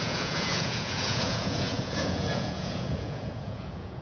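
Boeing 737-900 jet airliner's CFM56 engines at takeoff power as it climbs out close by: loud, steady jet noise that swells in the first second and fades slowly toward the end.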